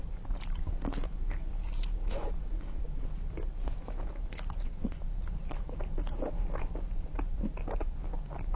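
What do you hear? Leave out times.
Close-miked ASMR biting and chewing of frozen ice cream bars on sticks: a run of crunchy, crackling bites and chews.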